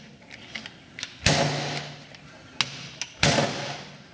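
Steel shaft of a half-inch click-type torque wrench slammed against the cast-iron anvil of a bench vise, deliberately bending the shaft. Heavy metal-on-metal strikes come about every two seconds, each with a short ring, and there are lighter clicks and rattles between them.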